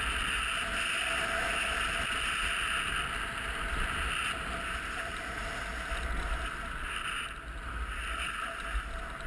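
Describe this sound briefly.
Sliding down a firm, hard-packed groomed snow slope: a steady hiss and scrape of the gliding surface on the snow.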